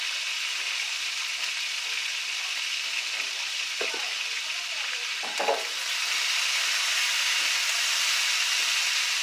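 Catfish nuggets frying in melted butter in a pan: a steady sizzle that grows louder about halfway through, with a few light knocks.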